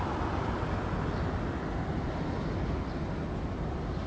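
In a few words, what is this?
vehicle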